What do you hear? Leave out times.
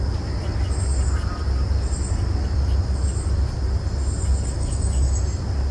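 Insects singing outdoors.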